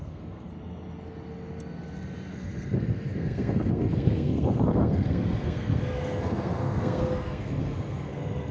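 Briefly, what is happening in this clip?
Distant high-flying jet aircraft passing overhead.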